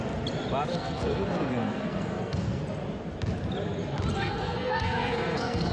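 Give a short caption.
A basketball bouncing on the court during a game.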